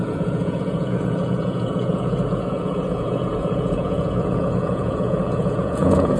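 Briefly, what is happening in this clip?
Hobby-grade RC sound module playing a simulated engine idle through the model's small speaker.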